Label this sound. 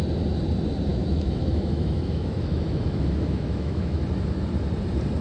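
car wash dryer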